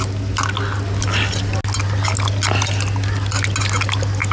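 A hand squeezing tamarind pulp in water in a steel bowl: wet squelching and sloshing with many small metallic clicks and clinks against the bowl. A steady low hum runs underneath.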